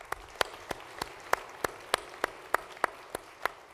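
Audience applause, with one pair of hands clapping close by in a steady rhythm of about three claps a second, louder than the rest.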